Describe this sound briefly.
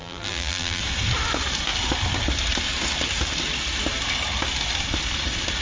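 Wood fire crackling in a brick wood-fired oven: a steady hiss with scattered sharp pops and snaps.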